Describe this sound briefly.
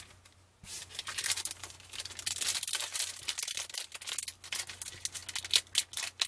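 Foil trading-card pack wrapper crinkling and tearing as it is peeled open by hand.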